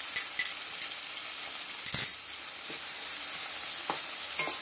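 Onion-tomato masala sizzling in a nonstick pan while ginger-garlic paste is stirred into it with a spatula, with scattered scrapes and clicks of the spatula on the pan. A short, loud clack about two seconds in.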